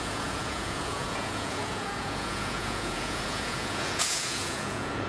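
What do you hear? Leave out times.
WLtoys V929 Beetle toy quadcopter's small motors and propellers whirring steadily.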